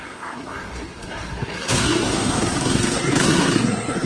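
A small engine running close by comes in loud about halfway through and holds a fast, steady buzz.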